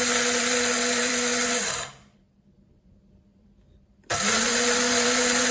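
Electric blade coffee grinder grinding dried millet groats into flour in short pulses. The motor runs with a steady whir, stops and winds down about two seconds in, then after a pause of about two seconds starts again and runs on.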